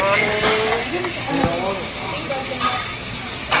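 Voices talking around a restaurant table over a steady sizzling hiss, with two sharp clicks, one just after the start and one about one and a half seconds in.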